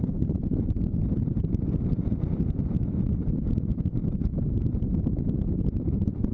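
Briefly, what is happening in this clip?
Motorcycle riding at road speed: wind buffeting the microphone and the bike's engine blend into a steady low rumble.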